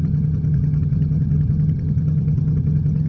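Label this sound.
ATV engine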